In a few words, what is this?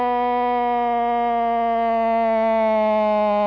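announcer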